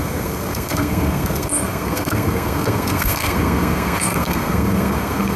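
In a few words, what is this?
clicks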